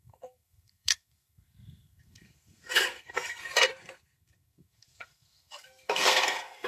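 Aluminium cooking-pot lid clinking, scraping and ringing as it is lifted off the pot, with a sharp click about half a second in and a louder clatter near the end. The pot is being opened after its slow finish on the coals to check the pulao.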